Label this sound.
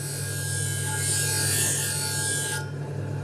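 grinding wheel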